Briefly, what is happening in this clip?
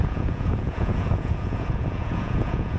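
Loud, steady wind noise buffeting a GoPro's microphone on a bicycle moving at racing speed.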